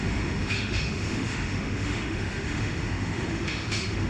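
Freight train's autorack cars rolling past close by: a steady low rumble of steel wheels on rail, with brief high squeals about a second in and again near the end.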